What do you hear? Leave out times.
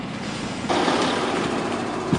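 Military truck engine running steadily.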